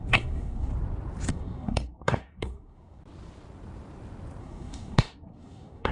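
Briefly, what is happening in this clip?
Small plastic glitter glue tubes handled and squeezed by hand: scattered sharp clicks and crackles of the plastic, irregular and close up.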